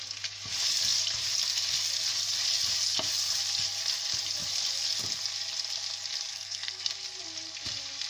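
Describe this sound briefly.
Sliced red onions sizzling in hot mustard oil with whole spices in a nonstick wok, stirred with a wooden spoon that knocks against the pan now and then.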